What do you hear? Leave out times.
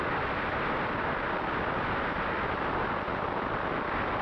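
Twin electric ducted fans of a Freewing 737-800 model jet, heard from an onboard camera. They whine at taxi power.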